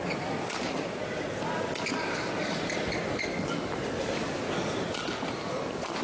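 Badminton rally: a few sharp racket strikes on the shuttlecock, about a second or more apart, with brief shoe squeaks on the court over the steady murmur of an arena crowd.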